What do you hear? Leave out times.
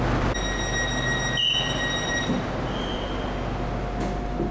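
Hitachi electric commuter train's sliding passenger doors closing.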